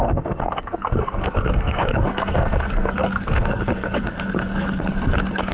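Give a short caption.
Underwater sound picked up by a GoPro lowered into the water.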